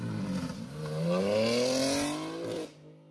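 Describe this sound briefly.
Straight-piped BMW G80 M3's twin-turbo inline-six idling steadily.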